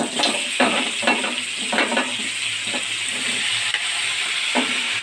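Raw chicken pieces sliding into hot oil in a wok and sizzling steadily, with a series of knocks and scrapes from the slotted spoon against the plate and pan as the pieces are pushed in, most of them in the first couple of seconds.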